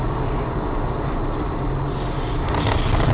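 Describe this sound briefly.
Steady road and engine noise of a moving car, heard from the cabin through a dashcam.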